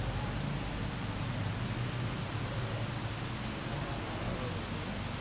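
Steady rushing noise with no distinct events, even throughout.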